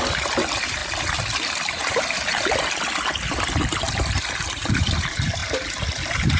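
Water trickling and sloshing in a stone trough as a steel bicycle frame is dipped and rinsed in it, with a few low splashes in the second half.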